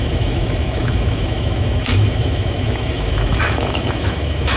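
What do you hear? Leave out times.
Water at a rolling boil in a glass pot with chunks of bitter melon, bubbling with a steady low rumble. Several sharp clinks against the pot stand out over it.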